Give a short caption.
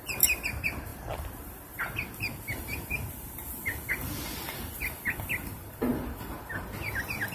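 Young hens making short, soft peeping and clucking notes while eating, in small groups throughout.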